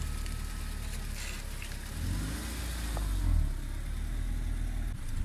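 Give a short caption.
A car tyre rolling slowly over small brittle objects and crushing them, with clusters of crackling and snapping over the car's steady low engine running.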